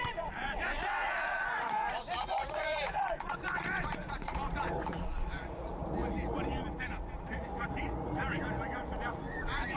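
Shouting voices of footballers calling to each other during play, over a steady low rumble.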